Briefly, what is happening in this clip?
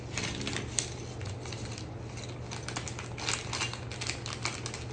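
Small metal clicks and rattles as the aluminium frame of a dog wheelchair is handled and adjusted during assembly, coming in irregular bunches. A steady low hum runs underneath.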